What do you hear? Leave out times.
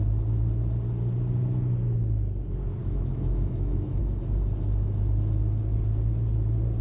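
Semi truck's diesel engine running steadily from inside the cab as the truck rolls at low speed.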